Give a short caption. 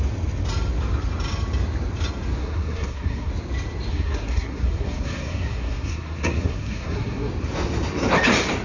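Cars of a long CN mixed freight train (tank cars, boxcars and autoracks) rolling past.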